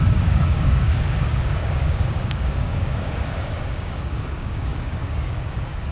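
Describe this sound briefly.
Low rumble of a jet airliner's engines, fading steadily as the aircraft moves away.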